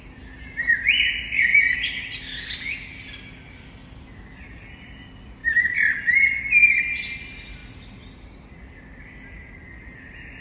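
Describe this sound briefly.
Birdsong.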